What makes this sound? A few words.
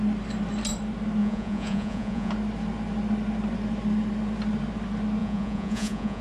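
drill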